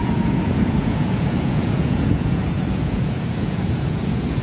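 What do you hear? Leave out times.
Korail 311000-series Line 1 electric train rolling past at close range as it enters the station: a steady low rumble of wheels on rail, with a few faint high tones and squeaks now and then.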